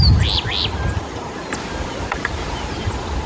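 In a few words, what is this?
bird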